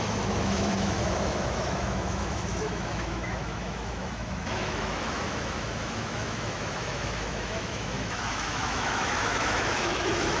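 Roadside traffic noise from passing cars, a steady rush of tyres and engines that grows louder toward the end.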